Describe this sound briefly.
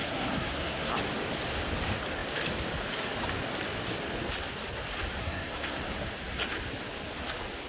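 Rocky mountain stream rushing over boulders in a steady, loud rush of water.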